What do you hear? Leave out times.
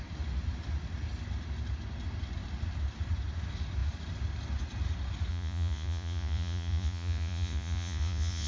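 Loaded covered hopper cars of a freight train rolling past, a steady low rumble of wheels on rails.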